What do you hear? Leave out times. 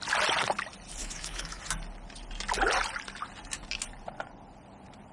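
Water splashing and sloshing in two short bursts, with a few sharp clicks and knocks between and after them.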